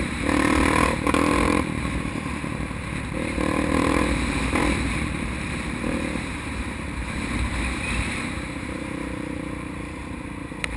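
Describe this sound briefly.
Honda XR 250 Tornado trail bike's single-cylinder four-stroke engine running while being ridden, its pitch rising and falling several times as it speeds up and eases off, over a steady low rumble of wind and road noise on the microphone.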